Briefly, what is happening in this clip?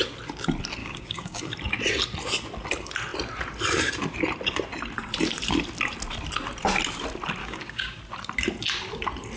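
Close-miked eating: chewing and wet smacking and slurping of tteokbokki rice cakes in sauce.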